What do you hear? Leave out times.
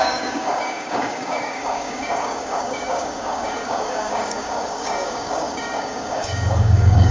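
Model passenger train running past on its track with a steady rolling rail sound and occasional clicks.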